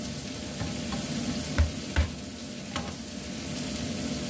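Two dull knocks on a wooden cutting board, a little under two seconds and about two and a quarter seconds in, then a lighter tap near three seconds, over a steady kitchen hiss.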